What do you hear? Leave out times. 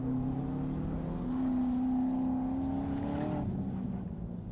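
C6 Chevrolet Corvette's V8 revving up and down as the car accelerates and brakes through an autocross cone course.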